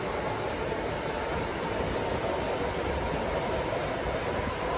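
Heavy monsoon rain pouring down steadily, a dense even hiss, with a faint steady hum running under it.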